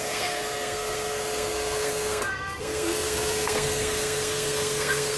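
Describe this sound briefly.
Electric pressure washer running with a steady whine, its water jet hissing against the car body.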